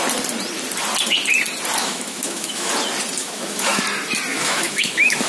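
Small birds giving a few short chirps now and then, with light clicks and taps scattered throughout.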